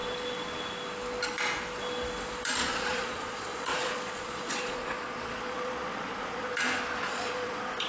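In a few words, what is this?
ladle on pan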